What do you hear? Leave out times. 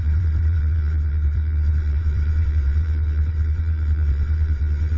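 Steady, loud cabin drone inside a small single-engine propeller plane in flight: the engine and propeller running with airflow noise, unchanging throughout.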